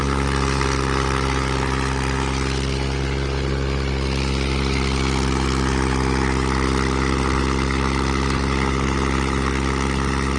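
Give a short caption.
Diesel tractor engines of a Swaraj 855 and a New Holland 3630 running hard at steady revs, pulling against each other in a chained tug-of-war. A steady engine drone.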